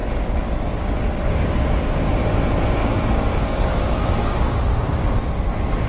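KTM RC 390 motorcycle riding at road speed, its engine running steadily beneath heavy wind rumble on the microphone.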